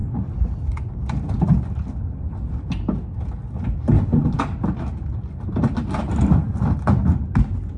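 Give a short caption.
Cherry log rounds knocking and thudding against each other and the pickup's bed as they are shifted and rolled, with a few heavier thumps spread through and a steady low rumble underneath.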